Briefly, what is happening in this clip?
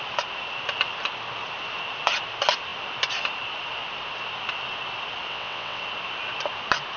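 Metal spoon clinking and scraping against an aluminium camping pan as meat is stirred, sharp clicks at irregular moments, several in quick pairs. Behind it, a steady high-pitched insect chorus of the night forest.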